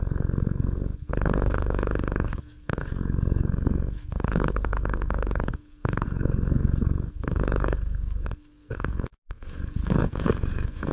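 A cat purring in even stretches about a second and a half long, with short breaks between them.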